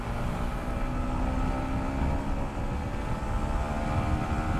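Yamaha MT-15's 155 cc single-cylinder engine running at steady riding revs, its pitch rising slightly about two seconds in, with heavy wind rumble on the microphone.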